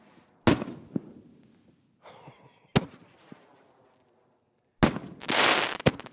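6-inch canister aerial shells firing from mortar tubes and breaking overhead: sharp, heavy reports about every two seconds, each trailing off in an echo. Near the end a loud rush of noise lasting about a second is followed by two more quick reports.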